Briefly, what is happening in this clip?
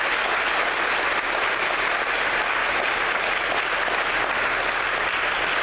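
Audience applauding.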